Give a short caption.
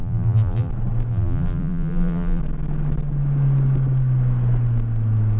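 BMW Mini's 1.6-litre four-cylinder petrol engine pulling along the road, heard from inside the cabin over tyre and road rumble.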